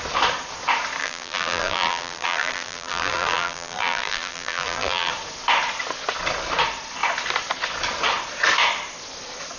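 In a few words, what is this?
sewer camera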